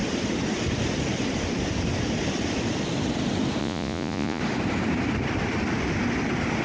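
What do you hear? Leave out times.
Mountain waterfall pouring down a rock face into a stream, a steady rush of falling and splashing water.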